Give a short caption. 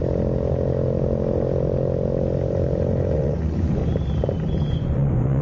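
Vespa scooter engine running steadily while riding along a road.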